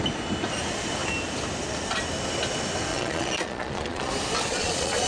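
Car assembly-line factory floor: a steady machinery hum under a faint high whine, broken by sharp clicks and clanks of tools and parts, the clearest about two, three and a half and five seconds in.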